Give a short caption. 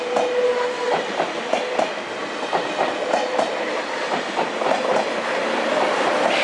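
Two coupled TGV high-speed trainsets, one a double-deck TGV Duplex, passing close by: a loud steady rolling rumble with rapid clickety-clack from the wheels.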